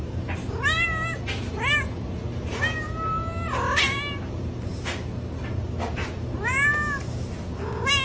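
Domestic cat meowing repeatedly: a series of short, arched meows, about seven in all, with one longer drawn-out meow about two and a half to three and a half seconds in, over a steady low hum.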